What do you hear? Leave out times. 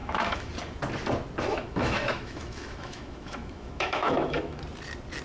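Gloved hands fitting multimeter test leads onto the microwave transformer's primary terminals: scattered light clicks and taps with rustling of the wires, at irregular intervals.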